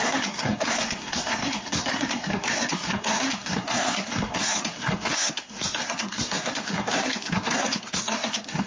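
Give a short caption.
1911 Langwill Bros 5 hp stationary engine running steadily, with a fast, even mechanical clatter from its moving parts.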